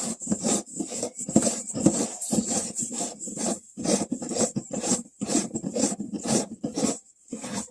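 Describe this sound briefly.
Light bulb being twisted into its socket in a foil-lined cardboard light box.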